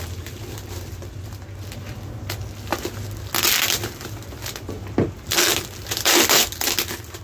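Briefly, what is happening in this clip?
Clear polythene bags and cling-film wrapping crinkling and rustling as the food packages are handled, in several separate loud bursts.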